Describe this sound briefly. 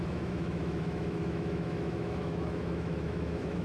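Scania N230UD bus's five-cylinder diesel engine running steadily with a deep hum, heard from inside the upper deck of the double-decker.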